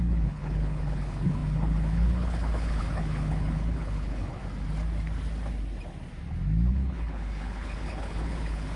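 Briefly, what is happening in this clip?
Maruti Gypsy's petrol engine revving up and easing off again and again as it drives through a shallow, rocky river, with water splashing and rushing around the wheels.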